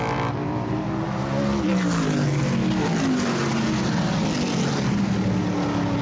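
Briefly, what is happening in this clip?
A pack of oval-track race cars running laps together, several engines at once whose pitch rises and falls as the cars come past and go away.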